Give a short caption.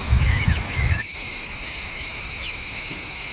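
Steady, loud chorus of summer insects, with a few faint bird chirps.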